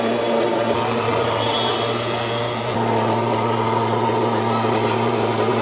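Thermal mosquito-fogging machines running while blowing out insecticide fog: a steady, loud, buzzing engine drone with a strong low hum and a hiss over it.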